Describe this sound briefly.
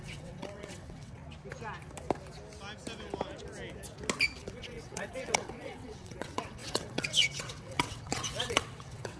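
Pickleball paddles hitting a plastic pickleball during rallies: many sharp pops at irregular intervals.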